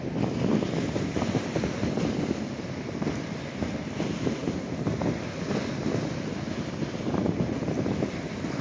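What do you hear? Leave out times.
Gusty wind buffeting the microphone over the steady rush of choppy river water, with small waves slapping against a concrete embankment.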